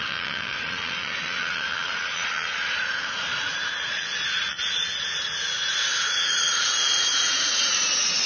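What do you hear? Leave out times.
Jet airliner engines passing overhead.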